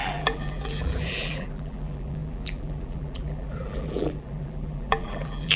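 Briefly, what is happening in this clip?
Slurping thin broth from a wooden spoon.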